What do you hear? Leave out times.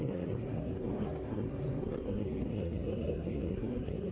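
Steady, loud wind rushing over an action camera's microphone as a bicycle descends fast down a paved road.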